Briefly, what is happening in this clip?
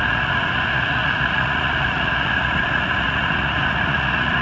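Diesel engine of a fire department rescue truck idling steadily.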